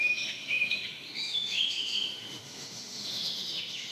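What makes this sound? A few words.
animal calls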